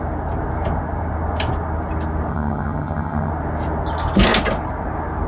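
A house cat landing from a window sill onto a desk: one thump a little over halfway through, over a steady low hum, with a few faint clicks.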